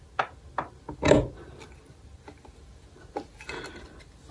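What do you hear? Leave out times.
Scattered metal clicks and knocks from a Yamaha R1 flywheel and starter-clutch gear being wiggled onto the crankshaft so the gear teeth line up with the starter drive.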